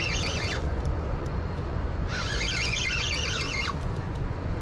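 Wind buffeting the microphone with a steady low rumble. Bursts of high, rapid chirping come about every two and a half seconds.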